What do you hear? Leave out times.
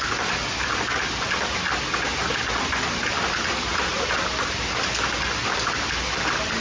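Steady summer rain: an even patter with many close, sharp ticks of individual drops striking nearby surfaces.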